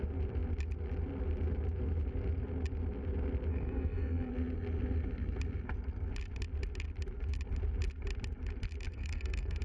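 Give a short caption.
Single-speed cyclocross bike ridden hard over rough ground: a steady low rumble with frequent rattling clicks.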